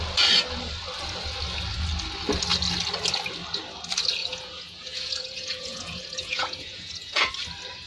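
Milk being poured from a vessel into a hot kadhai of grated carrots: a steady splashing pour, with a couple of sharp clicks.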